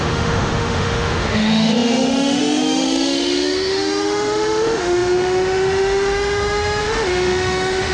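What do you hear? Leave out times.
Kawasaki ZX-10R's inline-four engine at a steady cruise.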